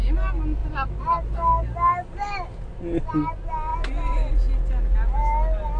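Steady low rumble of a car driving, heard from inside the cabin, with quiet voices over it.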